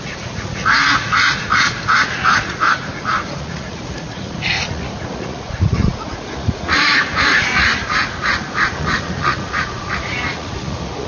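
A duck quacking in two runs of quick quacks, about three a second. The second run is longer and fades away.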